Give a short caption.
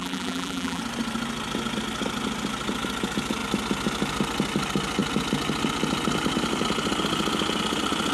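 3D-printed single double-acting oscillating-cylinder air motor running on air from a balloon: a rapid, even chugging with a constant hiss of escaping air, which the maker calls very leaky.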